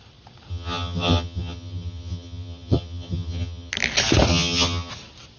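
Paper pages of a picture book being handled and turned: faint rustles and small clicks, then a louder paper swish about four seconds in as a page turns.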